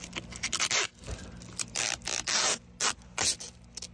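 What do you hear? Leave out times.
Protective plastic film being peeled off a new car's interior door trim.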